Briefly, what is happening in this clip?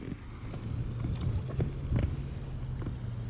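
Pond water sloshing and splashing around a hand-held largemouth bass as it is held in the water for release.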